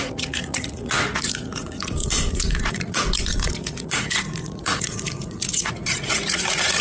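Kitchen prep at a mixing bowl: irregular sharp knocks and crunchy scraping against the bowl, growing into a denser crackle near the end.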